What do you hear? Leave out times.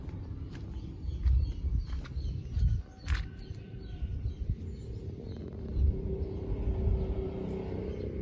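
Outdoor background: faint bird chirps over a steady low rumble, with a few sharp knocks.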